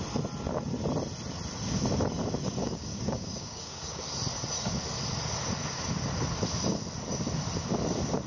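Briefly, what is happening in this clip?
E001 'Train Suite Shiki-shima' cruise train running over a river viaduct: a steady rumble of wheels on rail with repeated clacks at rail joints.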